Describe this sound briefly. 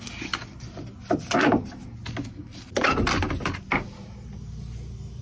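Scattered plastic knocks and clicks as a battery box's hold-down frame is worked loose and lifted off a boat battery.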